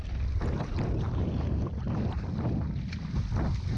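Sea water splashing and sloshing right against the camera as a swimmer strokes through choppy open water, over a heavy low rumble of water and wind buffeting the microphone.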